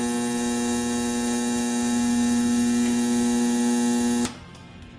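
A Cretors caramelizer's set-point buzzer sounding a loud, steady buzz, signalling that the caramel mix has reached the controller's set temperature. It cuts off suddenly about four and a half seconds in as the heat switch is turned off.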